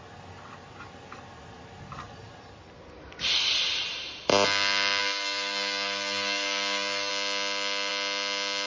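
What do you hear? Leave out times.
AC TIG welding arc on aluminium: a few light metal clicks.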